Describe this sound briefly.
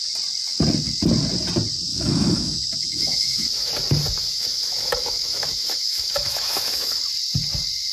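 A steady high-pitched insect chorus, as in midsummer. Over it come scattered light clicks and knocks of metal being handled: a folding titanium stove's panels and an aluminium pot and lid.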